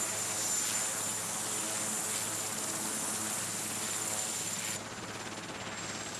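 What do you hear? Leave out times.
Marine One, a Sikorsky VH-3D Sea King, starting up on the ground.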